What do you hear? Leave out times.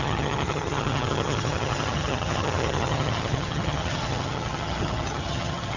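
1938 Fordson N tractor's four-cylinder side-valve engine running steadily under load, pulling a trailed plough through the soil.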